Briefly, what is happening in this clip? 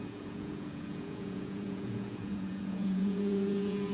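CNC router with a linear automatic tool changer: a few sharp clicks from the tool change.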